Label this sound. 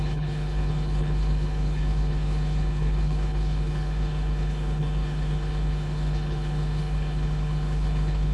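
mains hum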